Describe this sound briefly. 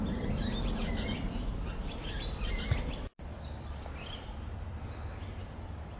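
Birds calling: many short, high chirps repeated throughout, over a low steady rumble.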